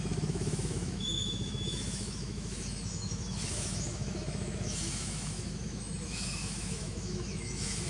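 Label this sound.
vehicle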